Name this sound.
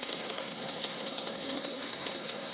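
arc welder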